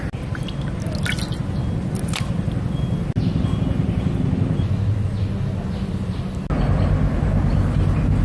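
Wet dripping and squishing of fresh pabda fish being dropped into a woven bamboo basket, with a few sharp slaps, the loudest about two and a half seconds in.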